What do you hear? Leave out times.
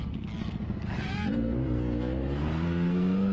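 Honda CRF250R four-stroke single-cylinder motocross engine under hard riding, heard from on the bike. Its pitch keeps climbing as the throttle is opened and dropping back as it is closed.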